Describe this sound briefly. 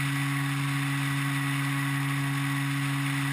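Electric motor and propeller of an E-flite T-34 Mentor RC plane, heard from a camera on the airframe.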